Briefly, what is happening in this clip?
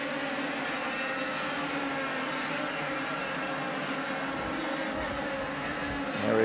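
A pack of 100cc two-stroke racing kart engines at full throttle on track, several engines buzzing together in a steady, high-pitched drone.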